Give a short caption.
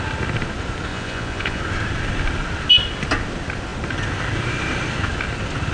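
Bajaj Pulsar single-cylinder motorcycle engine running steadily at low speed over a muddy track.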